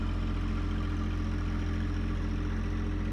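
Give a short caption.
John Deere 1025R compact tractor's three-cylinder diesel engine running steadily as the tractor drives slowly with the mower deck lifted on its front loader.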